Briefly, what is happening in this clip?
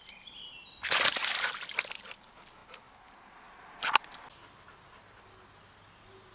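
A Bernese mountain dog splashing in a muddy puddle.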